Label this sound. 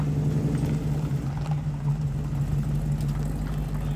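car engine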